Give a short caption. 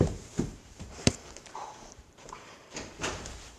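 Irregular knocks and thumps with rubbing handling noise from a hand-held camera being carried.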